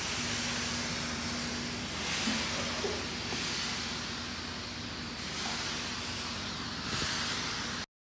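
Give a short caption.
Electric steam mop running.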